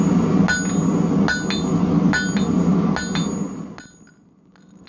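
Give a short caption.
Hand hammer striking a red-hot 12 mm round steel bar on an anvil, drawing it down to a taper.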